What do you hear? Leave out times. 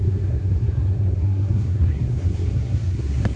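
Steady low rumble.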